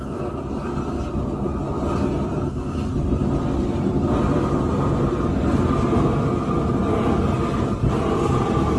Soundscapes > Nature
Veva flame weeding 05/01/2023
rural-life, farm, flame-weeding